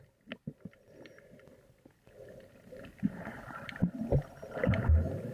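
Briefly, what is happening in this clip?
Muffled underwater sound from a submerged action camera.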